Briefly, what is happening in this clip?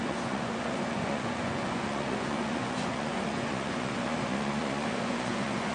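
Microwave oven running: a steady electrical hum over the even whir of its fan.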